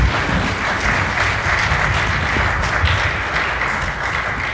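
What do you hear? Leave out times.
Congregation applauding.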